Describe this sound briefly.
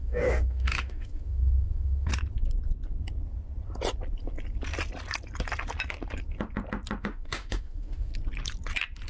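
Cooked eggshells cracking and being picked off with fingernails: a dense, irregular crackle of small sharp clicks, with some chewing in between.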